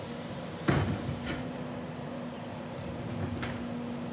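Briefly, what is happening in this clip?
Rear-loader garbage truck (Freightliner M2 106 with a Heil DuraPack 5000 body) running with a steady hum, with knocks from trash and bins.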